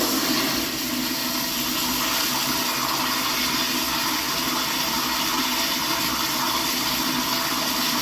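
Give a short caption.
American Standard Afwall wall-hung toilet flushing through a chrome sensor flushometer set off by its manual button.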